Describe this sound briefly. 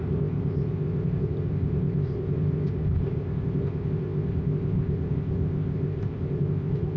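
Airbus A319's IAE V2522-A5 turbofan engines at low taxi power, heard from inside the cabin over the wing: a steady drone with a constant low hum and a higher steady tone, and a few faint light clicks and rattles.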